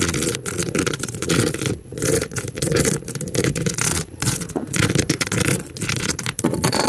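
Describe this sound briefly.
Backs of fingernails scratching rapidly over a surface as an ASMR trigger, a busy run of fine scratches and ticks.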